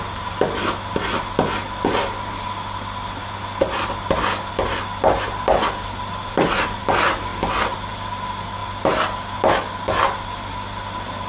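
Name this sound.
pastel stick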